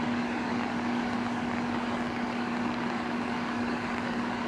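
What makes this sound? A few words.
train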